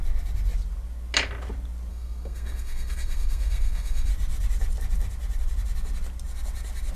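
Wax crayon rubbing and scribbling across paper as a wing is coloured in, with a sharp tap just after the start and another about one and a half seconds in, over a steady low hum.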